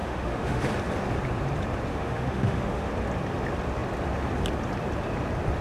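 Steady wind noise buffeting the microphone, with a few faint short sounds scattered through it.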